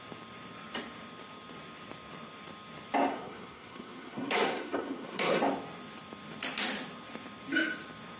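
A gas stove burner being lit with a hand-held lighter: a handful of sharp clicks and knocks spread over several seconds before the flame catches.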